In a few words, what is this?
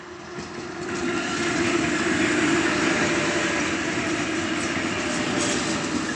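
freight train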